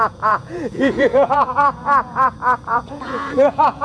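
A high-pitched cackling laugh: short voiced 'ha' syllables repeated evenly at about four a second, with a brief break a little after three seconds in.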